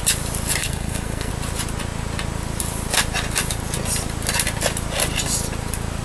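Scattered small clicks and taps of plastic and metal parts being handled while an Asus C300S Chromebook is taken apart, over a steady low hum.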